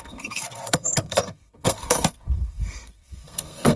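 Small hard objects being handled: an uneven run of sharp clicks, knocks and rattles in several clusters, with low rumbles between them.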